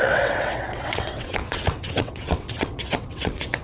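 A deck of tarot cards being shuffled by hand: a soft rustle at first, then a run of sharp card clicks, about three a second.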